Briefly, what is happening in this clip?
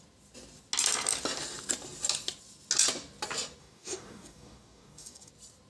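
The plastic housing of an HP LaserJet M501 laser scanner unit being taken apart by hand with a small screwdriver. Its cover clips are pried and released in a series of sharp clicks and clatters of plastic and metal.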